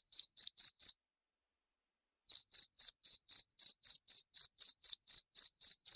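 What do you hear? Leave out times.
Cricket chirping loudly.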